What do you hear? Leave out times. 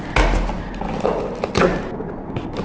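Cardboard box sealed with clear plastic packing tape being torn open by hand: irregular crackling, ripping and rustling of tape and cardboard, with frequent short knocks and clicks from handling the box.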